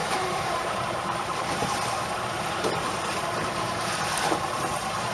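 Outboard motor idling steadily on a boat at sea, mixed with a constant wash of wind and water.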